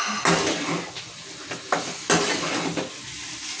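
A metal spoon stirring chicken fry in a steel kadai, with repeated scrapes and clinks against the pan every second or so over the sizzle of the masala frying.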